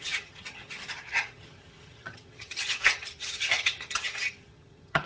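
Ice cubes being twisted loose from a plastic ice cube tray and dropped into a cup: several short bursts of cracking and clinking clatter.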